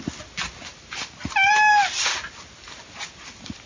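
Domestic cat meowing once, a short greeting meow about halfway through that drops in pitch at its end, with a few faint clicks around it.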